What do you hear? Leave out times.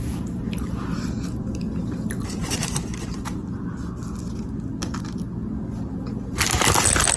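Subway sandwich's paper wrapper being handled and pulled open.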